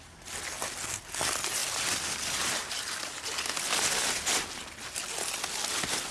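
Large leaves of red radish plants rustling and crackling as a hand pushes through and parts them, with brief quieter pauses just after the start and near the end.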